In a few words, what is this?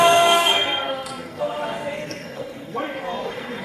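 scoreboard horn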